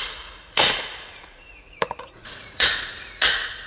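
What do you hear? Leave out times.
Mallet blows on the back of a froe, driving it down through an upright log to split off wooden roof shingles. The blows are sharp knocks with a short ring.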